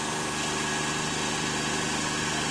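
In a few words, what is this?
tractor engine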